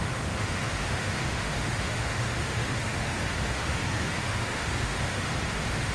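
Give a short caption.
Rain Vortex indoor waterfall at Jewel Changi Airport: a steady rush of water falling from the dome into its basin.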